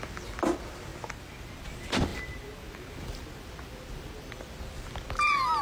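Two sharp clicks about a second and a half apart, then, about four and a half seconds in, a cat's long meow that falls in pitch and then holds steady.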